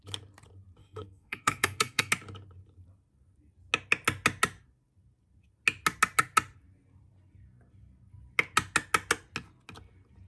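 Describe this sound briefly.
An open raw mussel's shell tapped rapidly against a hard surface, in about seven quick bursts of clicking with short pauses between. This is the freshness test: a live mussel closes its shell when tapped, while one that stays open is dead.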